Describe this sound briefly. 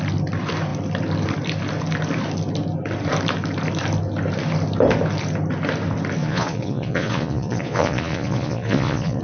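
A hand squishing and kneading raw chicken pieces in a wet curd-and-spice marinade in a plastic bowl: irregular wet squelching and smacking.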